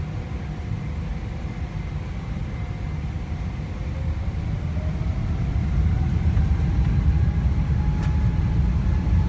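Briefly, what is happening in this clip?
Boeing 777-300ER's GE90-115B engines spooling up to takeoff thrust, heard from inside the cabin.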